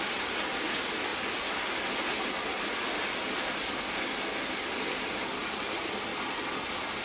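A steady, unbroken rushing hiss.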